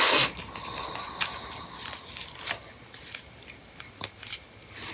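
A short hiss right at the start, then near silence broken by three faint clicks of a stir stick against a small plastic cup as resin is stirred slowly.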